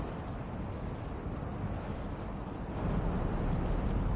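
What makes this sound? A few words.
inline skates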